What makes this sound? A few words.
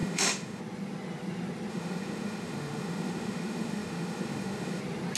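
elevator controller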